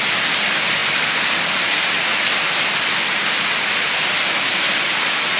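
Steady rain with floodwater runoff rushing over the ground, an even hiss that does not change.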